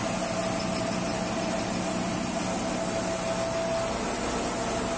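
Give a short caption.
Maruti Jumbo Tokri combine thresher running steadily while threshing mustard: a constant whine over a low machine drone.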